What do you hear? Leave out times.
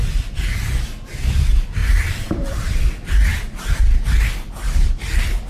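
Hands rubbing and sliding against trading-card packs.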